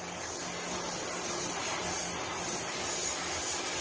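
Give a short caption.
Motorbike-wash pressure washer spraying a styrofoam hydroponic board.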